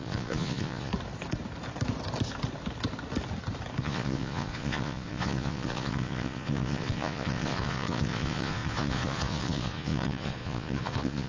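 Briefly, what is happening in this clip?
Several basketballs being dribbled at once on a hard stone-tiled court, their bounces overlapping in a quick, irregular patter, over the rolling of roller skate wheels.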